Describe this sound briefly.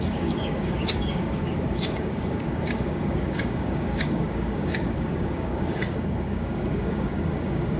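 ESEE 4 fixed-blade knife carving a pine spoon blank.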